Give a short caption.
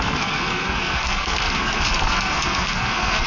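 Mountain bike ridden at speed along a dirt path: steady crunching tyre noise with a continuous rattle and many small clicks and knocks as it goes over bumps.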